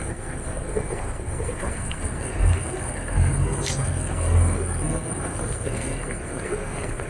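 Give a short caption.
Shallow stream water running over stones, with a steady faint high-pitched whine and a few small clicks.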